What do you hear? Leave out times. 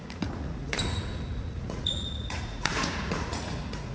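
Badminton play on a wooden gym floor: sharp racket strikes on the shuttlecock, thudding footsteps and short sneaker squeaks.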